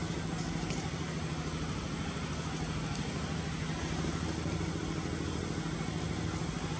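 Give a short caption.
An engine running steadily: a constant low hum under an even hiss.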